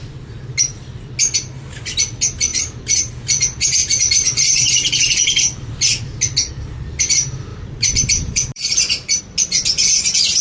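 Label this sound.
lovebird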